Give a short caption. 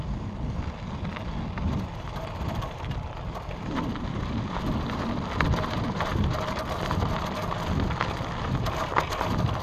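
A bicycle in motion: continuous tyre and road rumble with many small rattles and clicks from the bike.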